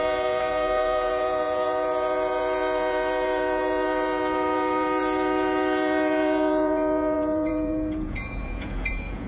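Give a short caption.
Union Pacific diesel locomotive's air horn sounding a long chord blast, a brief break.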